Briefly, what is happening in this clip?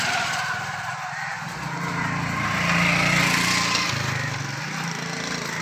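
A motor vehicle's engine running close by.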